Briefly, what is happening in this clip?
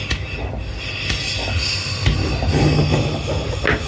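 A few short, sharp clicks and knocks over a low, steady background.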